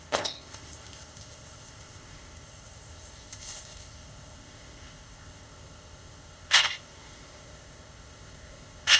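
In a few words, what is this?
mouse disassembly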